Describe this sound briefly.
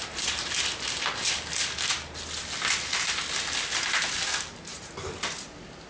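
Plastic bubble wrap crinkling and rustling as it is handled and pressed onto a painted surface.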